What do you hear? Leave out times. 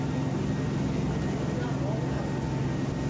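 A passenger shuttle boat's engine running steadily under way, a constant low drone with noise from the moving boat.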